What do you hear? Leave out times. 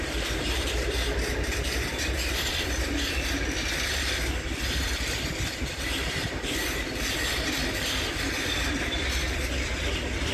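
Freight train wagons rolling on the rails with a steady low rumble.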